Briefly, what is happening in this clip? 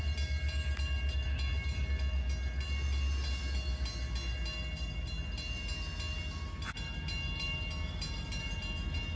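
Diesel locomotive air horn sounding.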